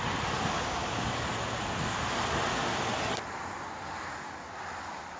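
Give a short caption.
Steady road traffic noise from cars passing on a highway.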